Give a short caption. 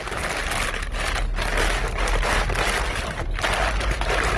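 Thin plastic sheeting rustling and crinkling as a large kimchi-making bag is pulled out and handled.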